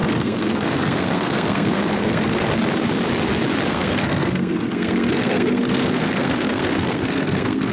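Motorcycle engine running at a steady cruising speed, a steady hum under heavy wind rush over the microphone.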